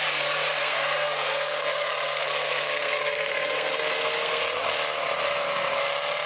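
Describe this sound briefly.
Off-road 4x4 engines working hard up a snowy slope, the revs rising and falling. In the last stretch a Nissan Patrol Y60 pulls uphill, its engine climbing steadily over the rush of tyres churning through deep snow.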